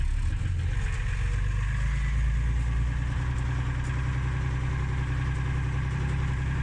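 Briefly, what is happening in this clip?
Mercedes-Benz Unimog 406's inline-six diesel engine running steadily under way, heard from inside the cab.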